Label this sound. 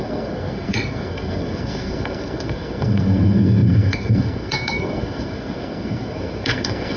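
measuring spoon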